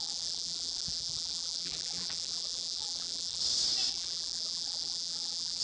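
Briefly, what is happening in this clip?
Goats bleating a few separate times.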